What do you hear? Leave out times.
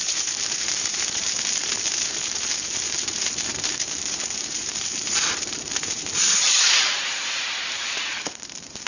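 A fire crackling and hissing steadily.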